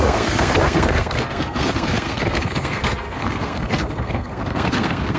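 Wind buffeting the microphone: a steady, uneven rush with no engine tone standing out.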